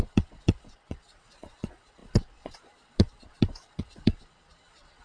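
Stylus tapping and clicking against a touchscreen while handwriting: an irregular run of short, light taps that stops near the end.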